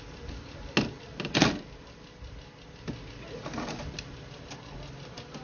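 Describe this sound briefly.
Scattered sharp clicks and knocks, about six.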